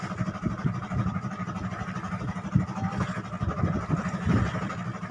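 Motorized outrigger fishing boat's engine running steadily, a constant drone.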